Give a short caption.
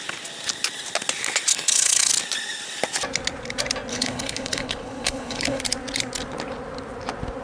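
Scattered clicks and knocks from hive work.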